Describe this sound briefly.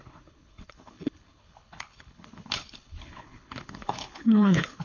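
Sporadic small clicks and knocks of hands working a cardboard box, piercing its side wall with a beaded craft awl.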